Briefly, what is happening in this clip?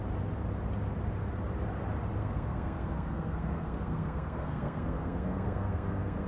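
Distant airliner approaching to land: a steady low engine rumble with faint humming tones that slowly shift in pitch.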